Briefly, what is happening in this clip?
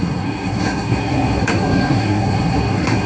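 A spoon knocking and scraping against an aluminium pot while stirring thick kimami sewai.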